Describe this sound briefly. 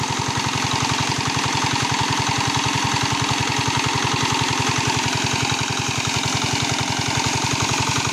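Single-cylinder diesel 'shallow machine' engine running steadily with an even beat, driving a pump that flings a spray of water onto a fish pond to aerate it, with the steady splash of the falling water.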